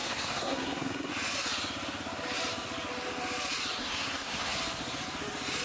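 McHale 998 square-bale wrapper wrapping a big square bale, its two rotating satellite arms stretching film around it with a hissing swish about every 0.7 s. Under it runs the steady hum of the tractor engine that drives the wrapper.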